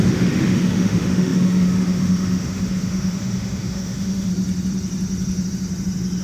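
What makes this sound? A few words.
engine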